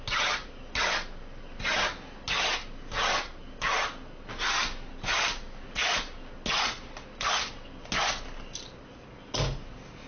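Red box cutter slicing the plastic wrap on a stack of sealed trading-card boxes: a run of about fourteen quick scraping strokes, roughly one every half second or so, then a single sharp knock a second after they stop.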